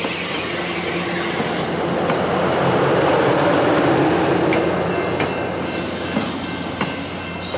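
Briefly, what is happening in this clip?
Passenger train coaches rolling past close by, their steel wheels rumbling on the rails.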